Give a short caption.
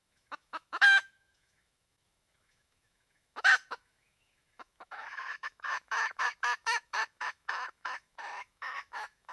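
Red junglefowl hen calling: a few soft clucks and three louder single calls.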